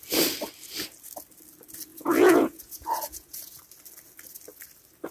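Domestic chickens calling in short, irregular clucks and squawks, with the loudest squawk about two and a half seconds in.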